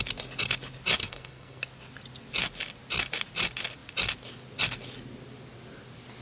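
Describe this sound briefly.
Ferro rod struck with a steel striker over birch-bark tinder: about fifteen quick, sharp scrapes at an uneven pace, throwing sparks to light the fire.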